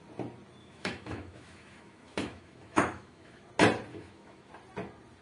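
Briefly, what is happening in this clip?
Chapathi dough being kneaded by hand in a plastic bowl: irregular soft slaps and knocks of dough and bowl, with a few louder knocks.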